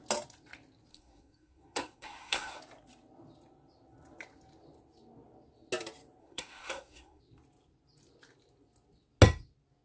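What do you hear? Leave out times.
Metal ladle clinking and knocking against a ceramic bowl: scattered light clinks.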